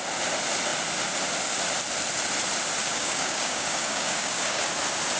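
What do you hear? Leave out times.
Paddle steamer Uri's paddle wheels churning the lake water alongside the landing stage.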